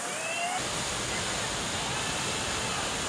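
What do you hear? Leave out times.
Loud, steady rush of a large river rapid's whitewater.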